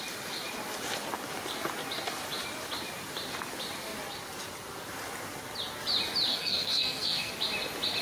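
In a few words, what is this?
animal call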